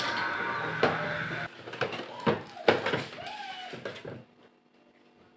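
Plastic top control panel of an Aqua twin-tub washing machine being pried up and lifted off: handling noise with several sharp clicks as the clips let go, stopping about four seconds in.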